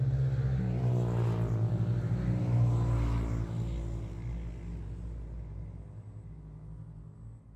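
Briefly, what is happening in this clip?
An engine passing by.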